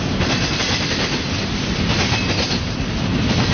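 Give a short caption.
Empty articulated intermodal freight cars rolling past, their steel wheels clacking rhythmically over the diamond where the line crosses another railroad, over a steady low rolling noise.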